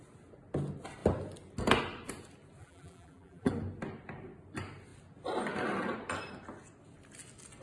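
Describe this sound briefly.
Unpacking a boxed door lever lock set by hand: cardboard box and foam insert rustling and scraping, with metal lock parts knocking and clunking down on a wooden table in several sharp hits.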